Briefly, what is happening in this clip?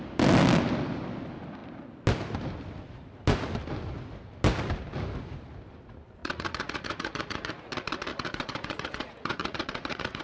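Aerial firework shells bursting in a display, sharp booms one after another.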